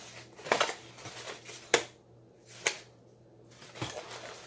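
A small cardboard box being handled and opened: a brief rustle of packaging, then two sharp clicks about a second apart and a fainter one near the end.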